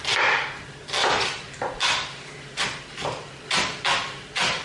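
Chef's knife chopping a red onion into large chunks on a wooden chopping board: about a dozen separate knocks of the blade on the board, coming faster in the second half.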